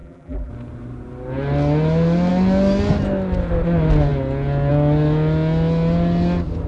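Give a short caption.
Car engine heard from inside the cabin while driving. It runs with a low drone.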